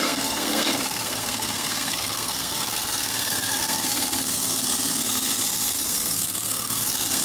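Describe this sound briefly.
Wood lathe spinning a pear-wood bowl while a scraping tool cleans up the inside bottom.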